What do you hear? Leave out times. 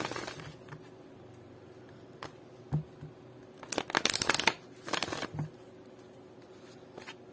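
A deck of large oracle cards being shuffled in the hands.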